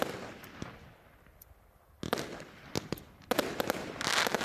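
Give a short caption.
Aerial fireworks going off in quick succession: many sharp bangs and pops from bursting shells.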